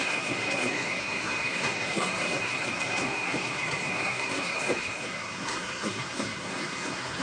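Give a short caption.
Crankshaft grinding machine running with a Nissan six-cylinder crankshaft turning in it: a steady high whine over a fast, even clatter.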